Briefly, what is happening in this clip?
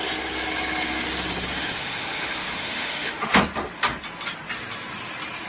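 CNC metal spinning lathe running, a steady machine hum with a whining tone.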